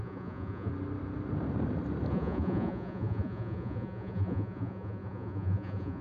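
Motorcycle engine running steadily under way, with air rushing past that swells about one and a half to two and a half seconds in, as the road speed rises to around 48 km/h.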